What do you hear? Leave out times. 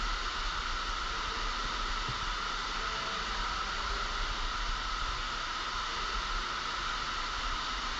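Underground waterfall pouring down a mine shaft, a steady rushing hiss that doesn't let up, with a few faint knocks now and then.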